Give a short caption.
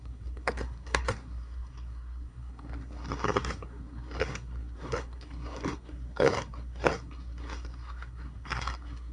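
Powdery ice dumplings being bitten and chewed.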